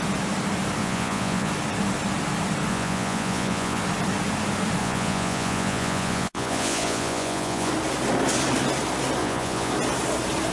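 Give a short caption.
Frigoscandia GCM spiral freezer running: a steady rush of air from its fans over a low hum.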